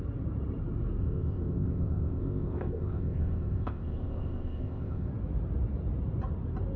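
Steady low rumble at a street-food stove, with a few sharp clicks of a metal spatula against a frying pan, several of them close together near the end.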